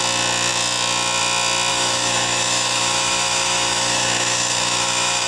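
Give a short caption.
Bench grinder running while a soft-steel threading-tool blank is ground freehand on its coarse wheel: a steady motor whine under a hissing grind.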